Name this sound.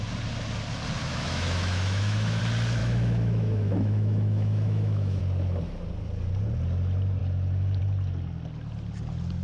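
car engine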